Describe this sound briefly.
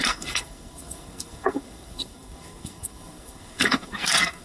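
Light clicks and taps of small nail-art tools being handled and set down on a table.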